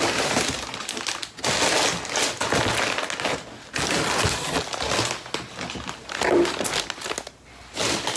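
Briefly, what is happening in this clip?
Packing material crinkling and rustling as hands rummage through a cardboard shipping box, in stretches with short pauses. One sharp knock.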